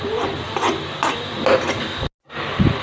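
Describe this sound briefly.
A spoon scraping and clicking against a pressure cooker pot as fried shallots, curry leaves and dried chillies are stirred into chopped tender jackfruit, in irregular strokes.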